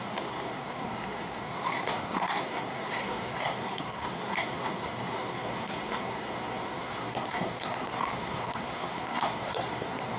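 A dog chewing a raw carrot: sharp, irregular crunches, a cluster about a quarter of the way in, then a quieter spell, then a denser run of crunches near the end.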